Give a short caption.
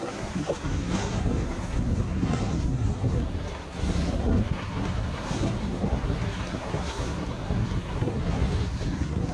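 Loud wind buffeting the microphone, with sea water lapping and splashing as a kayak paddle dips in stroke after stroke.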